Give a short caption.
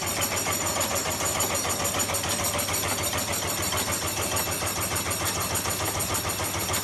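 Automatic wet tissue making and packing machine running steadily, a loud, even mechanical clatter with a fast repeating beat.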